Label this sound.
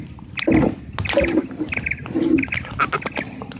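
boat knocks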